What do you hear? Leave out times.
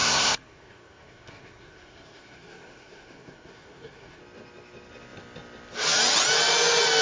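Cordless drill boring into wood in three bursts.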